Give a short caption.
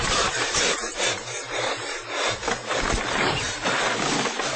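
Continuous irregular scraping, rustling and knocking of a handheld camcorder being jostled and swung about.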